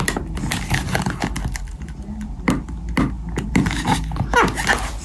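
Hard plastic clicking and creaking as a window scraper pries the very tight adjuster knob off the splined bar of a Land Rover Freelander 2 front armrest. Scattered small clicks, with a few sharper clicks and a short squeak in the second half.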